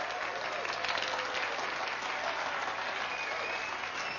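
Audience applauding steadily after a stage introduction, with a faint whistle near the end.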